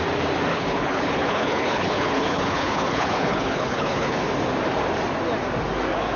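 Busy city street ambience: many people talking at once, with traffic running underneath, steady throughout.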